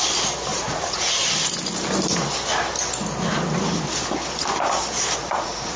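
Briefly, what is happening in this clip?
Two Boxer dogs, an adult and a puppy, play-fighting, with low play growls coming again and again.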